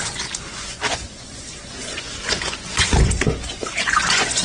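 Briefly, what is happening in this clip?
Thick soapy lather of Fabuloso cleaner and dish soap being worked, soapy water trickling and pouring out.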